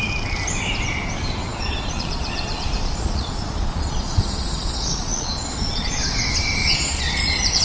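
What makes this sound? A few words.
songbird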